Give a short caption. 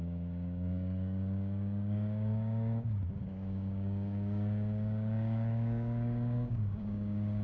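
Yamaha Tracer 900 GT's 847 cc three-cylinder engine through an Akrapovic titanium exhaust with the dB killer removed, accelerating hard through the gears. The pitch climbs steadily and drops sharply at each of four upshifts.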